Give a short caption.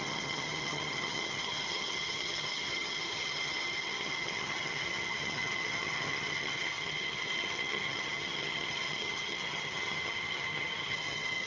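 Jet engines idling on a fighter flight line: a steady high-pitched whine over a loud, even rush.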